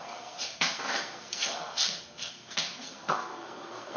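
A RipStik caster board being ridden, giving a scattered series of short, sharp clicks and taps, about eight in four seconds.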